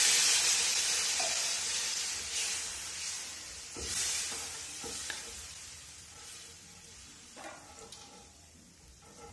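Water poured into a hot kadhai of fried potato-tomato masala sizzles loudly, the sizzle fading steadily over several seconds. A metal spatula stirs the curry, with a few short scrapes partway through.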